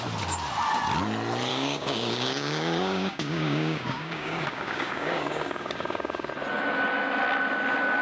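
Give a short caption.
Mitsubishi Lancer Evolution rally car's turbocharged four-cylinder engine at racing speed.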